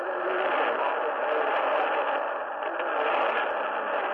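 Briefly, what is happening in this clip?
Weak shortwave AM broadcast on 4940 kHz from an ICOM IC-R75 communications receiver: a voice buried in heavy static and hiss, with thin, narrow-band audio.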